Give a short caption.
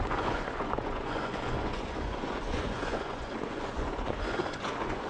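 Fat bike riding over a frozen, rutted snow trail: a steady rush of tyre and wind noise, broken by frequent crackling clicks and knocks.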